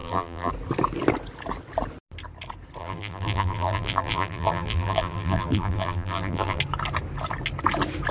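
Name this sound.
dog drinking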